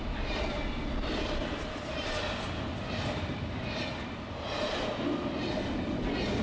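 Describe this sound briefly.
Double-stack intermodal well cars of a freight train rolling past at about 60 mph: a loud, steady rumble and rush of wheels on rail, with an even clickety-clack of wheels striking rail joints.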